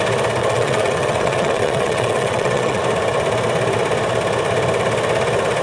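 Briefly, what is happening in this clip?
8mm film projector running: a steady, unchanging mechanical whir with several fixed tones in it.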